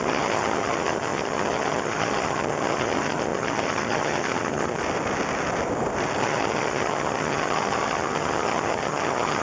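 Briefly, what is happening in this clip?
Steady rush of wind buffeting the onboard GoPro microphone on a flying FPV Raptor RC plane, with the faint hum of its electric motor and propeller underneath.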